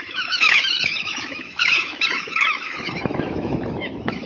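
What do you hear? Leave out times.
Breeding colony of elegant terns calling en masse.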